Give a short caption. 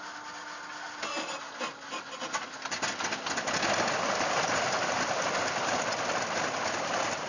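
Boeing Stearman biplane's radial engine starting.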